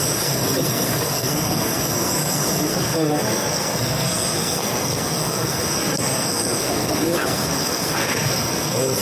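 Steady high-pitched insect chorus: a continuous drone of several even tones, with a single sharp click a little over five and a half seconds in.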